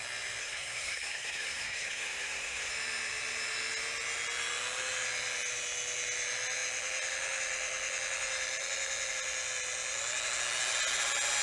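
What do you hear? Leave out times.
Handheld rotary polisher running with its foam pad buffing compound into a wet-sanded painted fender.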